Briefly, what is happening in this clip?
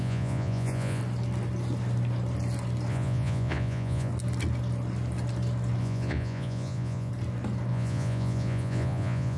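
A dog eating pizza off a ceramic plate, with scattered light clicks of a metal fork against the plate. Under it runs a steady low hum with a light hiss.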